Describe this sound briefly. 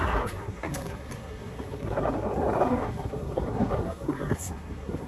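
Strong, gusty wind buffeting the phone's microphone.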